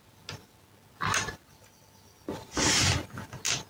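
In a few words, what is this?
screwdriver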